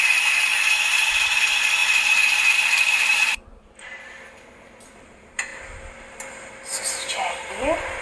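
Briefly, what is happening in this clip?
Handheld electric mixer with a whisk attachment running in a glass, whipping dalgona coffee: a steady whine over a hiss.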